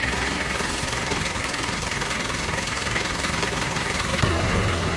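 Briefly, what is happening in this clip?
Tractor engine running at a steady idle.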